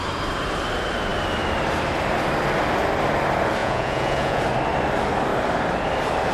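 Steady outdoor background noise with a low rumble and no clear single source. Faint high gliding tones come and go about three times.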